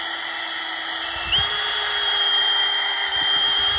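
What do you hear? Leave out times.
Cordless drill spinning a ball-type flex hone in a Cummins 5.9 diesel cylinder bore, the steady motor whine over the scrape of the hone's abrasive balls on the cylinder wall.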